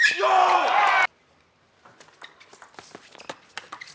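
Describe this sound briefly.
Table tennis rallies: the ball clicking back and forth between bats and table in a large hall. Three bursts of crowd cheering come after won points, each cut off sharply.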